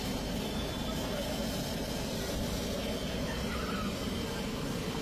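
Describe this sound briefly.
Steady rumbling noise of cooking on a large street-food griddle, as a metal spatula turns a heap of chopped onions and tomatoes on the hot, steaming metal.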